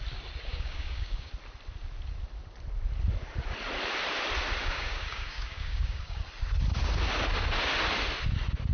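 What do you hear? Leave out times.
Sea water sloshing and splashing around a camera held at the water's surface, heard as a loud, choppy rumble.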